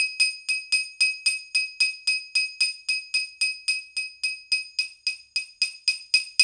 Sound effects > Other
Glass applause 33
applause, cling, clinging, FR-AV2, glass, individual, indoor, NT5, person, Rode, single, solo-crowd, stemware, Tascam, wine-glass, XY